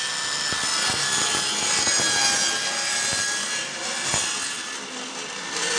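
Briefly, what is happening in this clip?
Handheld circular saw cutting through a plywood sheet with a loud, high whine.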